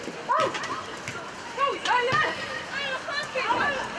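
Young players shouting short, high calls to one another across a football pitch, several voices overlapping, the loudest about half a second in.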